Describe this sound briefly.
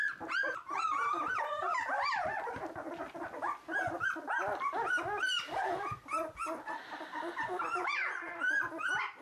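Ten-day-old Labradoodle puppies whining and squealing in many short, high, rising-and-falling cries.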